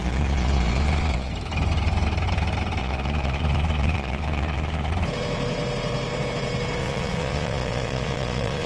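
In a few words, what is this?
tractor engine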